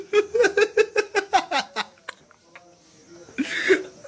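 Bystanders laughing in a quick, even string of short voiced bursts, then a short harsh noisy burst about three and a half seconds in.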